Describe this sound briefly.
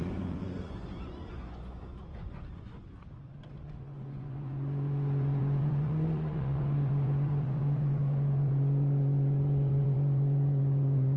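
4WD engine working under load as it pulls a boat trailer through soft sand.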